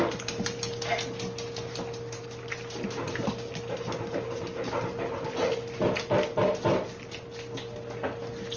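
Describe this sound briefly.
Puppies nursing from their mother on a tile floor: small whimpers, soft clicks and scuffling as they push in to feed, over a steady low hum.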